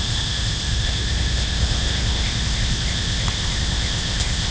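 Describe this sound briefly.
Steady outdoor ambience: a constant high-pitched hiss over a low rumble.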